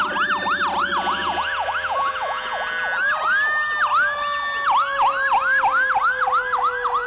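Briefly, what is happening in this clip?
Several emergency vehicle sirens sounding at once from passing ambulances and fire apparatus, their quick rising-and-falling yelp cycles overlapping.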